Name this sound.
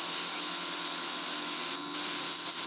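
airbrush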